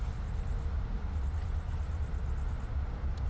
poplar woods, river Drava areas, Maribor - early autumn cicada
dry poplar leaves and branches, cicada on acacia tree
2 September 2013, ~19:00